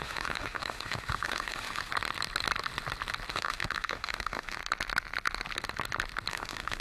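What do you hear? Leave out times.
Heavy rain pelting the sea surface, a dense crackling patter close to the microphone.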